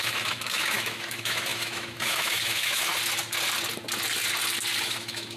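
Large pot of water at a rolling boil with elbow macaroni just added, giving a crackling, bubbling hiss that swells and dips in waves.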